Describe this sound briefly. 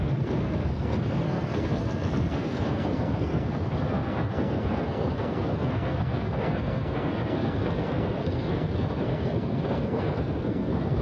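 Steady wind buffeting the microphone over engine and road noise from an open vehicle moving at speed.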